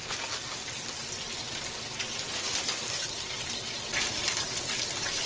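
Sea robin (gurnard) fillets frying in foaming butter and olive oil in a pan, a steady sizzle full of fine crackles that picks up about three and a half seconds in.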